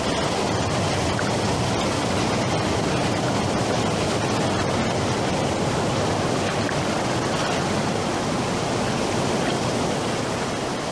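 Water sloshing and splashing against a camera held at the water's surface, a steady rushing noise with a few faint small clicks.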